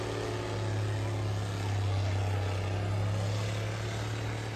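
Cab-over semi truck's diesel engine under full load, pulling a weight-transfer sled down a dirt pulling track. It is a steady low drone that grows louder about two seconds in and eases slightly near the end.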